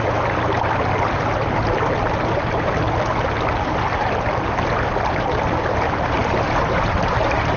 建農里, Taitung City - Streams
Streams, The weather is very hot
Zoom H2n MS +XY
Taitung County, Taiwan, 4 September 2014